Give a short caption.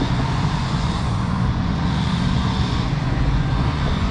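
Steady rumble of road traffic crossing the bridge over the canal, a continuous low hum of tyres and engines.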